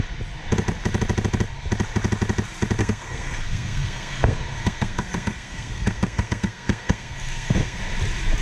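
Airsoft guns firing several rapid full-auto bursts of sharp clicks.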